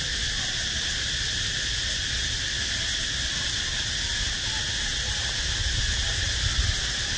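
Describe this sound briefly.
A steady, continuous chorus of insects droning at a high pitch.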